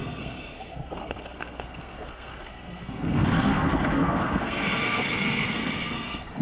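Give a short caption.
Scuba regulator breathing underwater.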